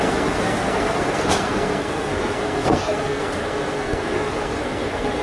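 Wenhu line rubber-tyred automated metro train running, heard from inside the car as a steady rumble and hum, with a few light clicks and one sharp knock about two and a half seconds in.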